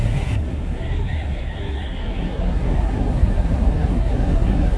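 Low, steady rumble of a motor vehicle's engine running.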